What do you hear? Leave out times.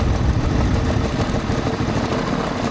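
Kohler 725 cc V-twin four-stroke engine turning a propeller through a chain reduction drive, running steadily at moderate speed.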